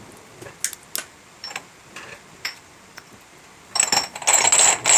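Glass cupping cups being handled: a few scattered light clicks and taps, then a loud, dense burst of clicking and rattling lasting about a second and a half near the end.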